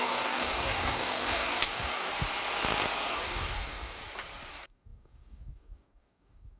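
Small electric power tool running with a steady motor hum, switched off about one and a half seconds in and winding down. The sound drops away abruptly about four and a half seconds in, leaving quiet with a few soft knocks.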